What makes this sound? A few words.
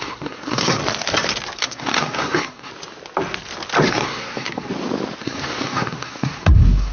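hammer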